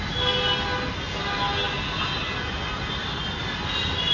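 Steady low rumble of a vehicle or traffic, with short high-pitched tones sounding over it several times.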